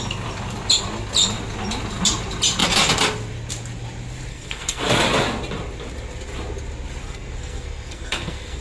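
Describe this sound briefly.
Thin sheet metal for insulation jacketing being curled by hand through a manual sheet-metal roll machine: irregular clicks and knocks of the sheet against the rollers and frame, with a few longer wobbling rattles as the big curved sheet flexes.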